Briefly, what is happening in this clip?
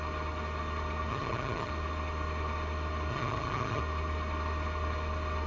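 John Deere 1025R compact tractor's three-cylinder diesel engine running steadily while snow blowing.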